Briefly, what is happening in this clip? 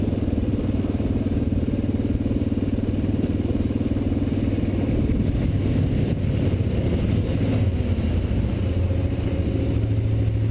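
Single-cylinder dual-sport motorcycle engine running steadily while riding, heard from the bike itself.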